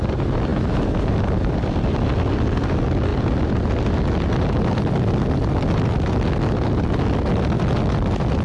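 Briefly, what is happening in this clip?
BMW R1200GS boxer-twin engine running while the motorcycle is ridden, mixed with steady wind rumble on the microphone.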